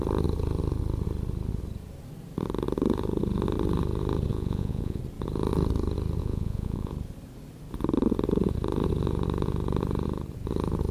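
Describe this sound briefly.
Domestic cat purring, slowed down so the purr sounds deeper and drawn out.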